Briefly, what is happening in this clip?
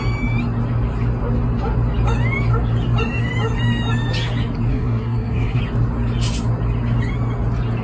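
Several cats meowing again and again in short, high-pitched calls, many of them sliding up or down in pitch, over a steady low hum.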